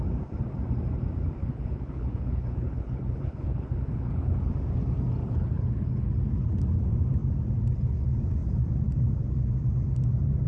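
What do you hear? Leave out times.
Car road noise heard from inside the cabin.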